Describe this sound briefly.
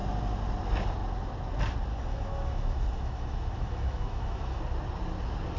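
Small car's engine running at low speed, heard from inside the cabin.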